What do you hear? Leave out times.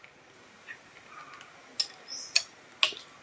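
Kittens' claws and paws clicking and tapping on a wooden branch and bamboo slats as they climb.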